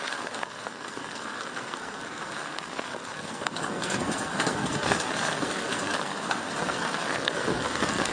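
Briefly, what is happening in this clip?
Storm ambience on the shore.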